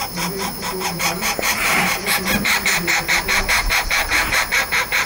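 Scaly-bellied woodpecker nestlings begging from inside the nest hole, a rapid pulsing call at about eight pulses a second that grows louder about two seconds in. It is the chicks' food call while the male feeds them at the entrance.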